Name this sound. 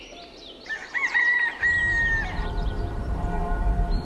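rooster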